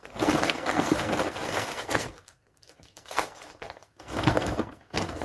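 Plastic packaging crinkling and rustling as items are pulled out of a plastic mailer bag and handled, in three bursts with short pauses between them.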